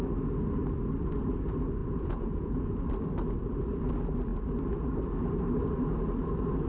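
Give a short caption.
Steady wind rush and road rumble on a moving camera's microphone, with a faint steady whine and occasional light ticks.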